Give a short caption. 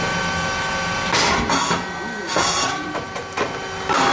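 SYP9002 puffed rice cake machine running a cycle with a steady mechanical hum.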